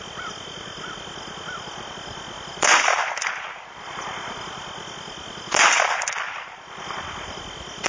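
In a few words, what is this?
revolver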